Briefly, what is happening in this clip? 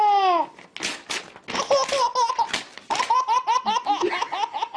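Baby laughing.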